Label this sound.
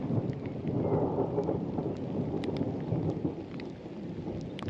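thunder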